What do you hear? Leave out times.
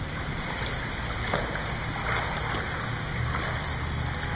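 Pool water sloshing and splashing as a person wades and swims through it, with many short irregular splashes over a steady low hum.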